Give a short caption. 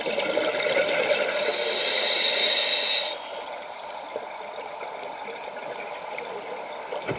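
Scuba diver breathing through a regulator underwater, slow breaths: a soft inhale hiss.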